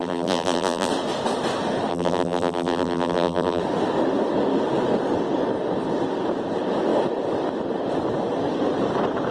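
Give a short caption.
Passenger train running through a railway tunnel: a dense, steady noise of wheels on rail.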